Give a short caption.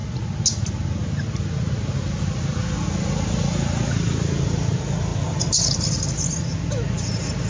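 A steady low outdoor rumble of wind or distant traffic. Over it come a few short, high squeaks.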